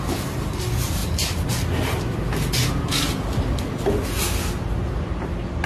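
Handling knocks and short rustles as the plug, inlet hose and fittings of a portable pressure washer are worked by hand, over a steady low hum.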